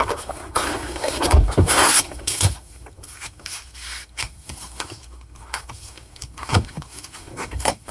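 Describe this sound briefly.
Acrylic cutting plates and a metal cutting die being handled and set down.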